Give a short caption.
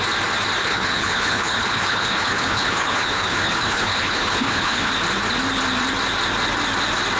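A steady low hum of engine-room machinery.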